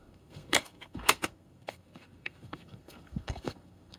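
Handling noise: a few sharp light clicks and taps, loudest about a second in, with faint rustling between them as things are picked up and moved about.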